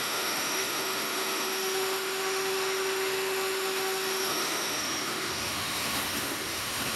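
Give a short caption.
Ryobi P770 18-volt cordless wet/dry vacuum running steadily with a high whine over rushing air, sucking a gallon of water up out of a bucket through its hose.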